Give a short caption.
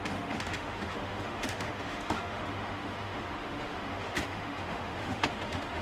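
Scattered light clicks and taps of a screwdriver and wires on plastic switch and regulator fittings, over a steady background hum.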